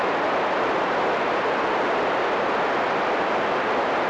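Loud, steady hiss of FM radio static from the receiver's speaker, with no signal coming through from the space station between transmissions.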